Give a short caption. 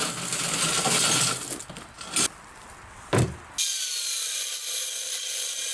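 Large angle grinder with a cut-off disc cutting into a steel railway rail: a steady high whine whose pitch sags several times as the disc is pressed into the cut.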